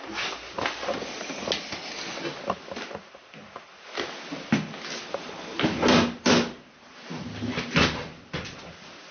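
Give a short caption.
Footsteps scuffing and crunching over a debris-strewn floor, mixed with irregular knocks and rattles as a wooden door is pushed through.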